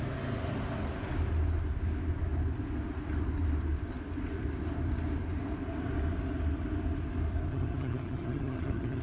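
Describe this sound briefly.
Steady low rumble of riding along a road, with wind and road noise on the microphone and faint regular ticking.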